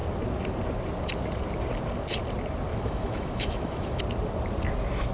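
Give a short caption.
A person eating ramen noodles: chewing and mouth noises with a few sharp clicks, over a steady low hum.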